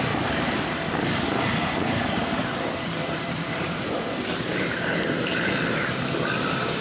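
Motorcycle riding slowly, its engine running steadily under wind rumble on the microphone.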